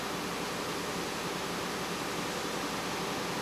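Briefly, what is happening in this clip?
Steady drone of a running web offset press and pressroom machinery under a hiss.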